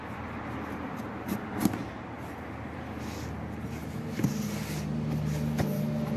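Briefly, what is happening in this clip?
A cardboard shipping box being cut open by hand: a small blade scraping and slitting the packing tape, with cardboard rustling and scraping, and a few sharp clicks and knocks as the flaps are pulled open.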